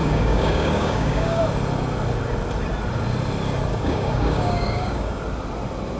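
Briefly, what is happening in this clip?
Yamaha FZ-25's single-cylinder engine running as the bike rides through town at low speed, under steady wind and road rumble on the camera mounted on the bike.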